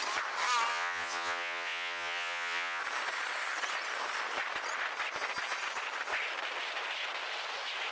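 Scattered applause from people along the route, a steady patter of clapping.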